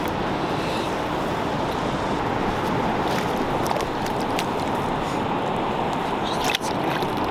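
Steady wind noise rushing over the microphone, with surf washing in the shallows on a sandy beach.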